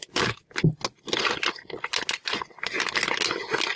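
Crinkling and tearing of a thin plastic blind-bag wrapper being ripped open and handled, in quick irregular crackles, with small loose plastic pieces rattling inside the bag.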